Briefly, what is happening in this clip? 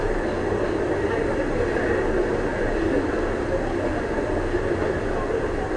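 A large audience laughing and murmuring together, a steady wash of many voices with no single speaker standing out.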